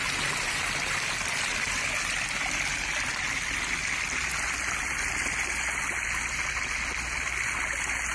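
Water flowing steadily along a narrow concrete irrigation channel, an even rushing trickle.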